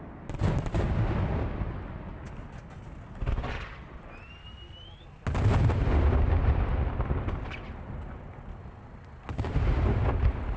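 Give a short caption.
Fireworks display.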